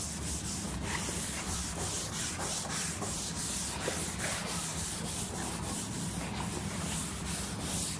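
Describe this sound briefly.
Scotch-Brite scuff pad scrubbed by hand over the painted hull of a john boat in quick, steady back-and-forth strokes: scuffing the paint smooth so that adhesive camouflage will stick.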